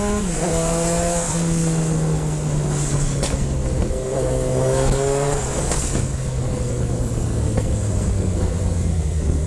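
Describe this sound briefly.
Suzuki GSX650F inline-four engine, with its exhaust baffles removed, under way: the revs climb and fall through a series of gear changes.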